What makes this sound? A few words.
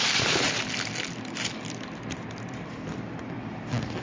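plastic bag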